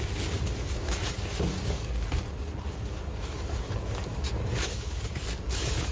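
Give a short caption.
A steady low rumble, with scattered crackles and clicks of plastic-bagged flatbread being shifted and handled.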